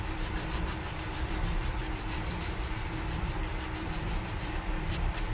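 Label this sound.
nail file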